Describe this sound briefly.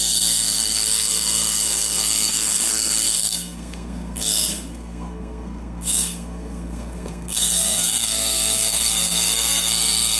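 Coil tattoo machine buzzing steadily while shading on artificial practice skin.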